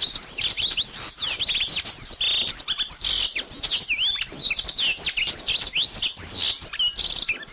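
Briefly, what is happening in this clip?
A dense chorus of many small birds chirping and twittering, with quick overlapping high calls.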